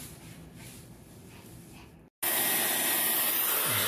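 Soft towel rustling for about two seconds, then a hair dryer cuts in abruptly, running loud and steady as it blows air on a wet puppy's fur.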